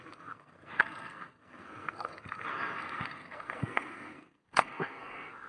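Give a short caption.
Gloved hands digging and scooping through thick wet mud, squelching and sloshing, to get at a crab sheltering under a log.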